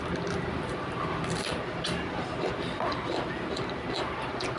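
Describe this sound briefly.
Fingers squishing and mixing rice with chicken gravy on a paper plate.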